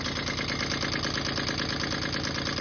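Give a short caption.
Universal M25XP three-cylinder marine diesel running steadily, heard close up in its open engine compartment with a fast, even clatter; the owner considers these sounds bad.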